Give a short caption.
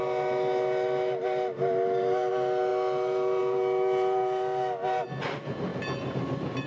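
Steam locomotive No. 11 of the Everett Railroad blowing its several-note steam whistle in a long blast with a brief break, sounding for a road grade crossing as it works past.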